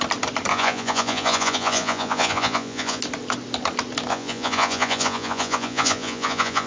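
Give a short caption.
Typing on a desktop computer keyboard.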